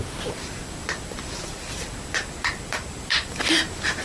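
A tiny ping pong ball bouncing on a miniature paddle: a run of about nine light, sharp clicks. They are sparse at first, then come quicker, about three a second, near the end.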